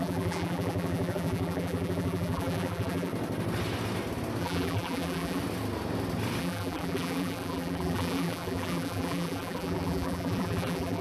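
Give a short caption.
Briggs & Stratton 5 hp horizontal-shaft single-cylinder engine on a rear-tine tiller, running steadily.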